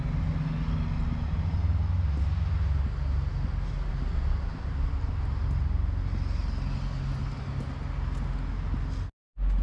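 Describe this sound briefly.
Steady road traffic noise, a low rumble of cars on a nearby street.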